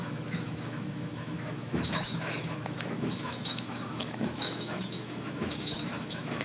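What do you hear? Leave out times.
A beagle hunting around for hidden treats.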